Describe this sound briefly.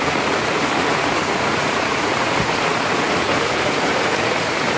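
Heavy rain falling steadily on paving and on a flooded street, a continuous even hiss.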